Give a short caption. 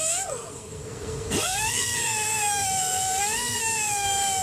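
Air-powered die grinder with a small wire wheel whining as it scours the inside of a metal pump stator housing; the pitch sags and wavers as the wheel bears on the metal.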